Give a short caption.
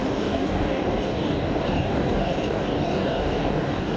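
R142 subway train running at speed through the tunnel, heard from inside the car: a steady, loud rumble of wheels and track.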